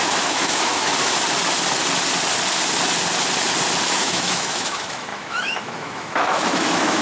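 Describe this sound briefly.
Water spraying and rotating wash brushes of a 2019 WashTec Combiwash gantry car wash working over a car: a loud, steady rushing hiss.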